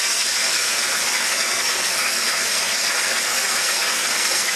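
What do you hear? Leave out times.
Rotary glass-bottle rinsing, filling and capping line running.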